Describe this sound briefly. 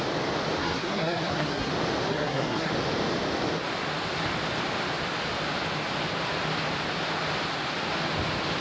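Steady rush of wind and water past a ferry under way, heard from the open deck, with the low steady drone of the ship's engines underneath.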